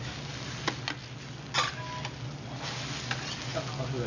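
Food sizzling on a teppan iron griddle, with metal spatulas clacking and scraping against the plate a few times, the loudest clack about two seconds in. A steady low hum runs underneath.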